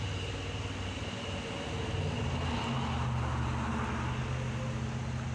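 A steady low engine-like hum with a faint high whine above it.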